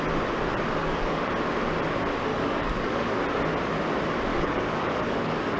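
Steady hiss of background room noise with a faint low hum, broken by a few small soft clicks.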